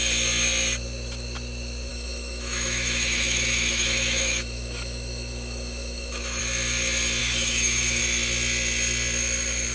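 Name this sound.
bench grinder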